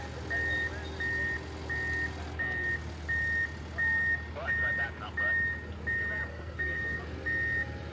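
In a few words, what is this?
backup alarm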